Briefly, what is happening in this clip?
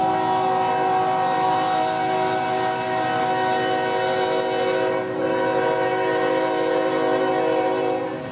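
Union Pacific GE diesel locomotive's multi-chime air horn blowing long blasts for a grade crossing.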